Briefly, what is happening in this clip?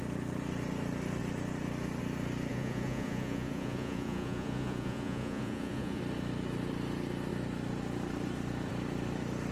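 Cub Cadet 2X 30-inch MAX snow blower's 357 cc four-stroke OHV engine running steadily just after starting.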